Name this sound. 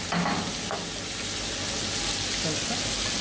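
frying pan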